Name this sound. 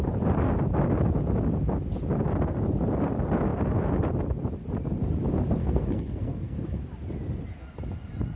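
wind noise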